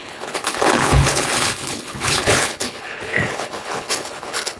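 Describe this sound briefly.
Plastic shrink-wrap on a Magic: The Gathering Core Set 2021 booster box crinkling and tearing as it is pulled off, in irregular rustles and short rips.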